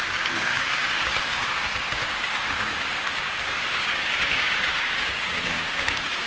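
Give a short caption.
HO-scale model trains rolling on KATO Unitrack close to the microphone: a steady rushing noise of metal wheels on rail and small motors that swells and eases several times as the cars pass.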